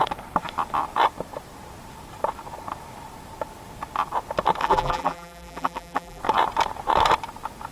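A camera in its waterproof housing knocking and rattling against the creek stones in three irregular clusters of clicks, and taken up by hand near the end.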